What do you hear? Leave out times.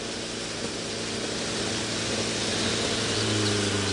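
Vintage truck engine approaching and growing steadily louder.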